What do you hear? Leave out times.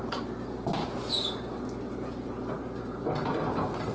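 A pan and kitchen utensils being handled on a stovetop.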